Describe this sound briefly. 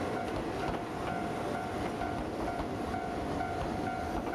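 Electric trains at a station: a steady whine runs throughout.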